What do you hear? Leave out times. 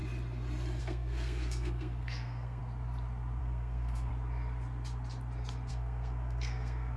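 Drinking from a plastic water bottle over a steady low hum.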